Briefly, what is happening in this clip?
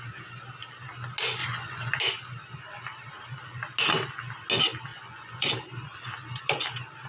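A metal ladle clinking and knocking irregularly against the side of an aluminium cooking pot while leafy greens are stirred into simmering broth, over a steady low hum.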